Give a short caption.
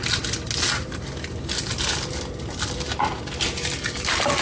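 Packaging crinkling and rustling as it is handled, in irregular bursts.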